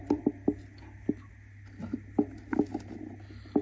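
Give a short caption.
Budgerigar hen shifting about in a wooden nest box, giving an irregular run of sharp taps and scratches on the box floor and paper bedding.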